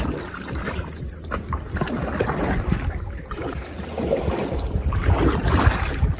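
A plastic paddle dipping and pulling through lake water beside an inflatable boat, splashing in about three surges, the longest and loudest near the end. Wind rumbles on the microphone throughout.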